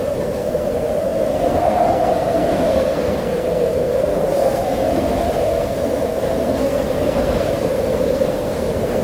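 Sustained dark ambient drone: a steady rumbling hum with a held mid-pitched tone that swells and wavers slightly, as in a horror film score.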